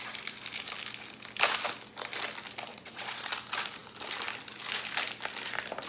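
Snack packaging crinkling as it is handled, a run of rustles and crackles with two louder ones, at the start and about a second in.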